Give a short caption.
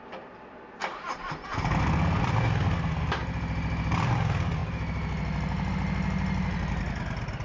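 Motorcycle starting.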